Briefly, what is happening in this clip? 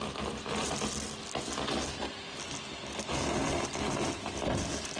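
Vacuum cleaner sucking confetti and shredded paper off a carpet through a bare metal wand: a steady running motor with irregular crackling and clicking as the pieces are pulled up the tube.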